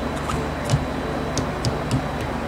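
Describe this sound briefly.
Exploding Kittens playing cards being dealt one by one onto a wooden desk: faint, irregular light taps and flicks as each card is laid down.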